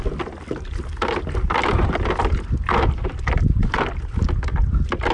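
Wet cast net being hauled up out of the water by hand, with water splashing and pouring off the mesh in several separate gushes. Wind rumbles on the microphone underneath.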